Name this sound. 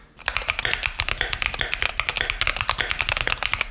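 mechanical keyboard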